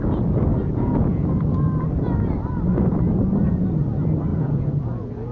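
Wind buffeting the microphone with a heavy low rumble, under distant shouts and calls from players and spectators on the field.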